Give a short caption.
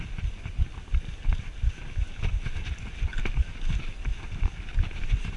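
Mountain bike riding fast down a dirt singletrack: the tyres rumble over the rough ground and the bike rattles and clatters over bumps.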